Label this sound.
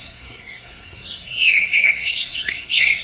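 songbird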